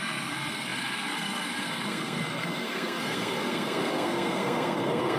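Flame of a handheld butane cartridge torch burning with a steady hiss while brazing a copper pipe onto a refrigerator compressor. It gets louder about two-thirds of the way through.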